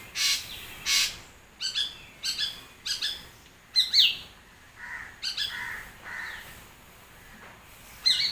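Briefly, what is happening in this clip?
Birds calling.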